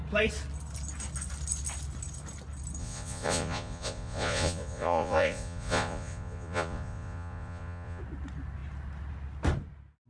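Metal jingling, with a few sharp knocks and two short bits of speech, over a steady low hum.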